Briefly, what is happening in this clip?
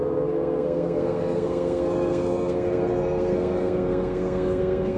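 Volkswagen Golf 7 R's turbocharged 2.0-litre four-cylinder with a REMUS exhaust launching hard and accelerating away through the gears. Its pitch climbs through each gear and drops sharply at each upshift, several times, with a short crack at some of the shifts.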